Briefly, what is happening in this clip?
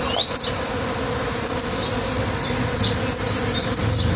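Honeybees humming steadily around a hive entrance.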